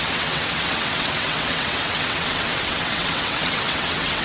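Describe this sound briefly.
Steady rain from a rainstorm falling on surfaces, an even hiss with no break.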